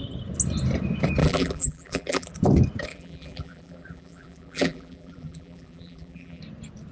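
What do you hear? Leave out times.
Northern cardinal pecking and cracking seed on a hanging platform feeder close to the microphone.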